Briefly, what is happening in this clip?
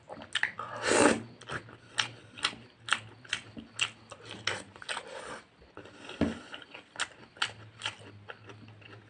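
Close-miked chewing of a hand-eaten meal of rice, curry and raw onion: a dense run of sharp mouth clicks.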